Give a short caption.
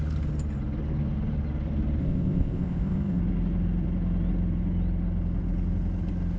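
An engine running steadily with a low hum.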